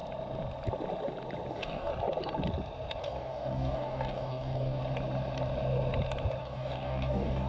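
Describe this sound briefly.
Muffled underwater sound picked up by a submerged GoPro Hero 7's microphone: water sloshing and gurgling around the camera.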